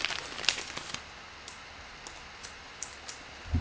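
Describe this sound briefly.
Trading cards and their packaging handled by hand.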